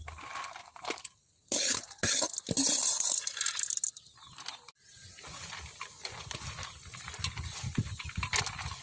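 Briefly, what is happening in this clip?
Dry roasted green gram and other dry ingredients being handled on a steel plate.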